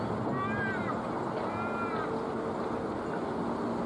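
Bird calling: a few drawn-out calls, each rising and then falling in pitch, in the first half, over steady outdoor background noise.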